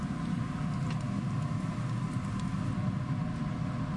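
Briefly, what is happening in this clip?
Bacon strips sizzling and crackling on a flat-top griddle over a steady low mechanical hum.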